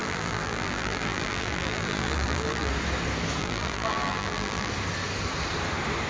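Steady background hubbub of a busy exhibition: a continuous noisy murmur with faint distant voices, one briefly clearer about four seconds in.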